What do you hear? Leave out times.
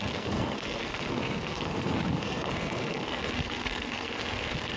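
Mountain bike tyres rolling fast over a gravel forest road: a steady crunching hiss with small scattered ticks of grit.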